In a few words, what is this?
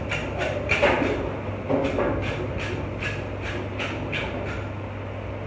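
knife scraping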